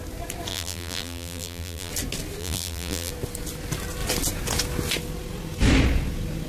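Scattered light clicks and scuffs of footsteps on gritty concrete, with one short, louder low thump about five and a half seconds in. A faint steady hum runs underneath.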